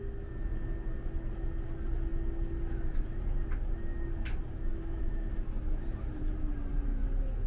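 Scania coach on the move, heard from inside the cabin: a steady low engine and road rumble with a drivetrain whine that slowly drops in pitch. A couple of light clicks or rattles come about halfway through.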